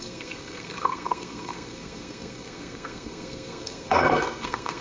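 A glass wine bottle of white zinfandel being handled and opened: faint squeaks early on, then one sudden loud sound about four seconds in that dies away over half a second, followed by a few sharp glassy clicks.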